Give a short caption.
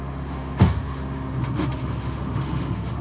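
A steady low mechanical hum, like a running engine or machinery.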